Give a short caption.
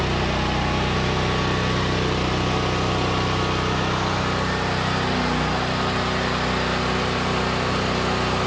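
Benchmark BG11500E generator's 457cc single-cylinder OHV gas engine being remote-started.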